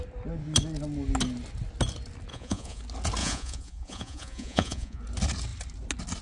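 Wooden-handled pick being swung into gravel and dirt in a series of sharp strikes, roughly one every half-second to second, with the stones clinking and scraping at each blow.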